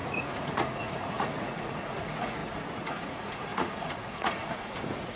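Heritage railway passenger coaches rolling slowly past, their wheels clicking sharply over the rail joints at uneven intervals, over a steady low rumble.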